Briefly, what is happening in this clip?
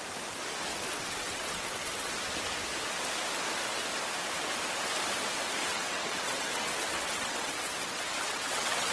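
Rushing water of a river running bank full with snowmelt, pouring over rocks in a continuous rush.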